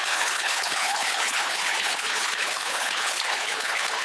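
Audience applauding steadily, a dense roll of many hands clapping.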